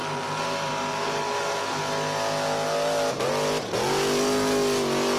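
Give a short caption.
Engines of modified mud-racing trucks revving hard as they launch down a mud track, one run after another.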